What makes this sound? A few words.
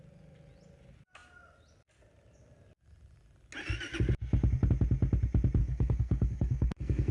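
motorcycle engine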